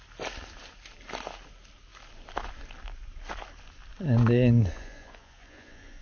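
Footsteps on dry grass and twigs, a few irregular steps. About four seconds in, a man's voice sounds briefly.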